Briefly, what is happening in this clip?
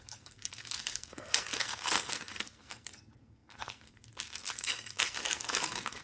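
Trading-card pack wrappers being torn open and crinkled, in repeated bouts of rustling with short pauses between.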